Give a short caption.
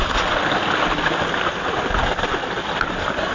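River water flowing steadily, with a few soft knocks.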